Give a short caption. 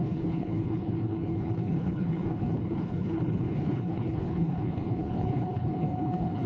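Boeing 777-300ER's GE90 turbofan engines heard from inside the cabin while the jet taxis at low thrust: a steady fan whine over a dense low rumble.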